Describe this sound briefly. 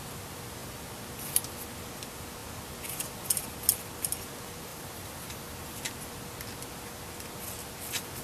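Light metallic clicks and scrapes of thin threaded metal radial rods being screwed into a PL-259 quarter-wave antenna base and knocking against it, about a dozen short ticks spread unevenly.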